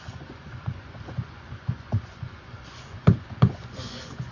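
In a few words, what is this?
phone case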